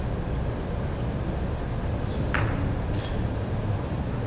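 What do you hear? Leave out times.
Small glass cruets and a metal chalice clinking together several times as the cruets are handled and poured from, each clink short with a high ringing tail.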